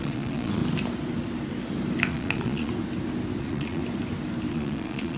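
A cat licking a frozen tuna popsicle: faint, small wet clicks scattered throughout, over a low steady hum.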